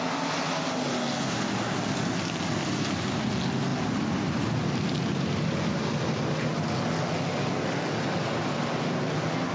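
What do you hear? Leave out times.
A pack of dirt-track Sport Modified race cars racing together at full throttle, a loud, dense mix of engines whose pitches keep rising and falling as the cars pass and work through the corners.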